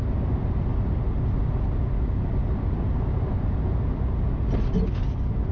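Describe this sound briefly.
Semi-truck's diesel engine and tyres droning steadily while cruising, heard from inside the cab.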